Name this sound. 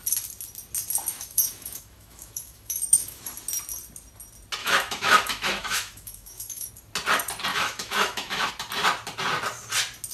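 dog scratching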